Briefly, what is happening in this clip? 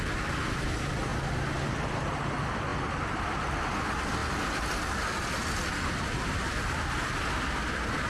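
Steady road traffic on a rain-wet road: cars passing with tyre hiss and engine hum.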